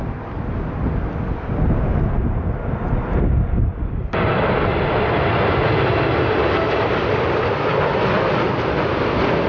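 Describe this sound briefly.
Boeing 747 freighter jet engines during crosswind landings. First a low wind rumble on the microphone under an approaching jet.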